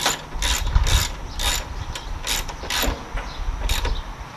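Hand socket ratchet clicking in short runs, roughly one run every half second, as 10 mm bolts are driven in and tightened; the clicks thin out near the end.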